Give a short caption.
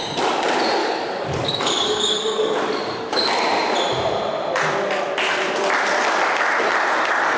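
Squash rally: the ball smacking off rackets and the court walls at irregular intervals, with short high squeaks of shoes on the wooden floor.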